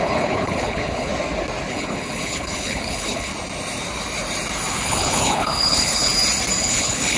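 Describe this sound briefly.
Long freight train rolling by, a steady rumble of wagons on the rails with brief high wheel squeals.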